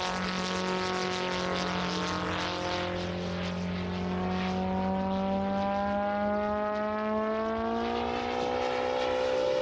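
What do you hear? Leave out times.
Kolm 310 cc four-cylinder inline four-stroke model aircraft engine running at high power in flight. Its pitch falls sharply each time the plane sweeps past.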